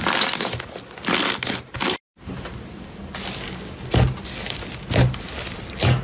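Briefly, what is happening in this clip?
Hands stretching and kneading slime: a dense, irregular run of sticky crackles and small pops as the slime is pulled apart and folded back.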